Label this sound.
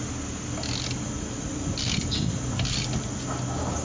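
hand tools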